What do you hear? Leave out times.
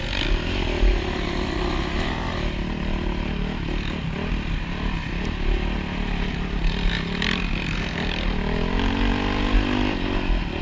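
Dirt bike engine ridden hard on a trail, revving up and falling back again and again as the throttle is worked, heard close from a helmet camera.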